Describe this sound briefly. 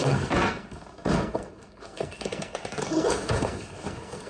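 Boxed toys being shifted and pulled out of a large cardboard shipping box: cardboard rustling and a series of hollow cardboard thunks.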